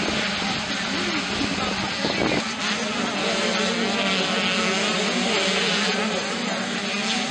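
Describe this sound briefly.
A pack of two-stroke dirt bikes revving hard together at a race start.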